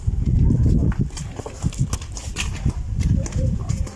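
Footsteps on a paved alley, irregular taps over a low, uneven rumble.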